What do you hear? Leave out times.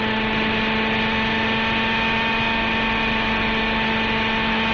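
Zenoah G29RC two-stroke gas engine of a radio-controlled helicopter running steadily, heard up close from a camera mounted on board. It makes a constant buzzing drone that holds an almost unchanging pitch.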